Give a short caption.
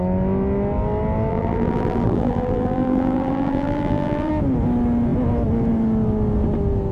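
Motorcycle engine, heard from the rider's seat, pulling hard through the gears.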